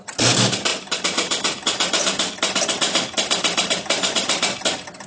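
A 1974 Gottlieb Big Shot electromechanical pinball machine's relays and mechanisms clattering in a fast, continuous chatter of clicks, several a second, after it is started, then cutting off suddenly near the end. The machine is not starting a game properly but cycling over and over, a fault the title puts down to one switch.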